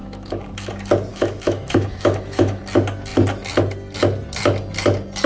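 Socket ratchet being swung back and forth to tighten a bolt, its pawl giving a short rasping run of clicks on each return stroke, about three strokes a second, starting about half a second in.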